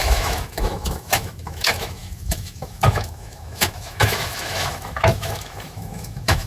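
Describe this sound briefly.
Irregular series of sharp knocks and clicks, about a dozen standing out, with short scraping noises between them.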